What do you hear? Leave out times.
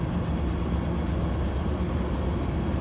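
A steady, high-pitched insect chorus over the low rumble of CSX diesel locomotives approaching at the head of a heavy loaded coal train.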